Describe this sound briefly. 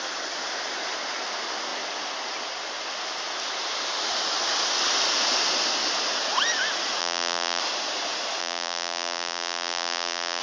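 Sea surf washing onto a sandy beach.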